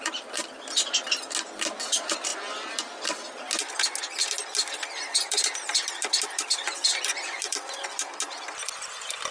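Kitchen knife chopping long green beans on a plastic cutting board: irregular sharp taps, several a second.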